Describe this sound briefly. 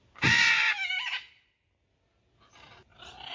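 Macaws screeching.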